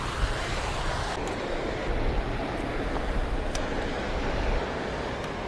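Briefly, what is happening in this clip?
Wind buffeting the microphone: a gusty low rumble over a steady rushing hiss, with a few faint clicks.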